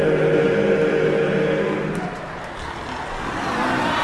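Men's a cappella barbershop chorus holding one steady chord that fades out about halfway through. Near the end, audience noise begins to rise.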